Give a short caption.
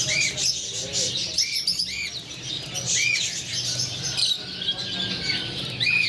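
Caged finches, Gouldian finches among them, chirping together without pause: a busy mix of short chirps that rise and fall in pitch.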